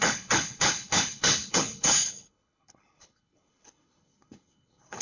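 Hammer blows driving a wheel stud out of a car's front wheel hub, about three sharp strikes a second. The hammering stops about two seconds in, leaving only a few faint ticks.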